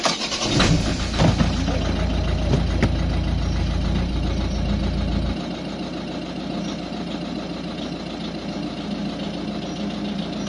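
Volvo V50's 1.6-litre four-cylinder diesel starting and idling rough, like a tractor, on new injectors not yet coded to the ECU. It runs louder for about the first five seconds, then settles to a quieter, steady idle.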